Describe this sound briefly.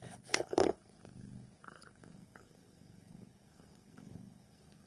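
Domestic cat purring faintly, the low purr swelling and fading with each breath.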